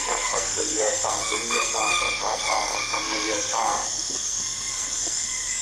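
An elderly man's slow speech through a microphone, with a steady high hiss from the recording.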